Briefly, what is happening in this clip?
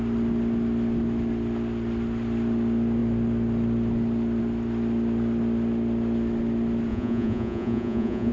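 Outboard motor of a small boat running at a steady cruising speed, a constant drone, with water rushing past the hull.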